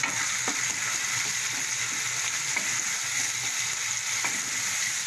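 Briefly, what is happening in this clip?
Tomatoes, shallots and garlic frying in oil in a metal kadai: a steady sizzle while a wooden spatula stirs, knocking against the pan several times.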